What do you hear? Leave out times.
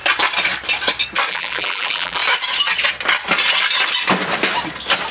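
Dense clinking and crunching of broken CRT glass and debris, mixed with knocks of a wooden table leg against the smashed television.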